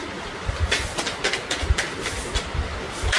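Tarot cards being handled as a card is drawn from the deck: faint scattered ticks, then one sharp card snap about three seconds in.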